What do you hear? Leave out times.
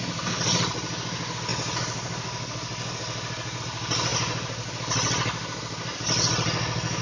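Steady motor hum running throughout.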